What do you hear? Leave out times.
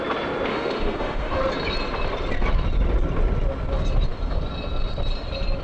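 Train running along the track.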